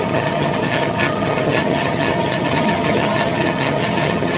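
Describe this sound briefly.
Eurostar train running, heard inside the carriage: a steady low hum with a thin whine that climbs slightly in pitch.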